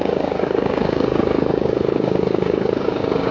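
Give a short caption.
Firefighting helicopter hovering, its rotor beating in a rapid, steady chop over the engine.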